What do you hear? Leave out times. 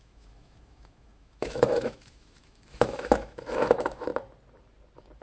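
Handling noise as a white cotton-gloved hand turns a steel-bracelet wristwatch.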